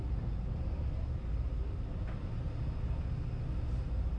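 Party fishing boat's engines running with a steady low rumble as the boat backs into its slip.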